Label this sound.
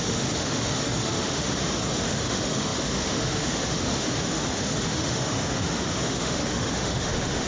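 stream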